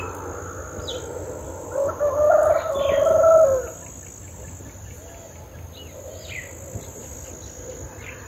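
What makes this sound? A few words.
rooster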